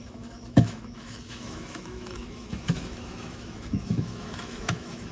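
Honey bees humming steadily around an open hive, with a few short knocks and handling rustles, the sharpest about half a second in.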